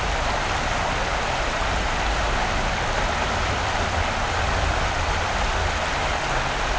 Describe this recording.
At the small mill stream nearby a road bridge. The sound of the constant flowing water while some cars cross the bridge. Enscherange, kleiner Bach bei der Brücke, An dem kleinen Mühlenbach neben der Straßenbrücke. Das Geräusch von ständig fließendem Wasser während einige Autos die Brücke überqueren. Enscherange, petit ruisseau à la hauteur d'un pont, Sur le petit ruisseau du moulin à la hauteur d’un pont routier. Le bruit de l’eau qui s’écoule de manière continue pendant que quelques voitures franchissent le pont.